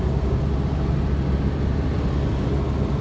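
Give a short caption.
Light propeller plane's engine and propeller running steadily, heard from inside the cabin as a loud drone with a rushing of air.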